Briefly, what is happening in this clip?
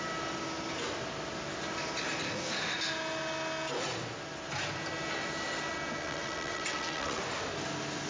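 Large 300-ton, 4-metre hydraulic press brake running while bending long steel sheet, a steady machine sound with held tones and a few sharp metallic knocks.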